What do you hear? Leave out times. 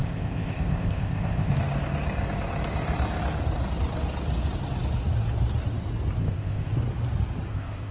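Toyota Land Cruiser Prado 4WD towing a caravan drives slowly past, its engine running low.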